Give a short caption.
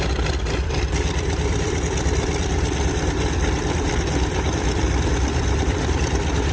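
Pratt & Whitney R-2800 Double Wasp 18-cylinder radial engine running on a test stand with its propeller turning.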